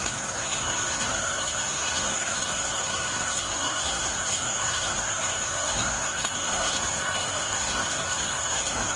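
Laser engraving machine running as its head scans back and forth over black granite: a steady high whine and low hum from the machine's motors, with a regular ticking.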